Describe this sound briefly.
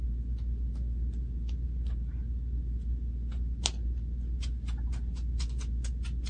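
Scattered light clicks and taps.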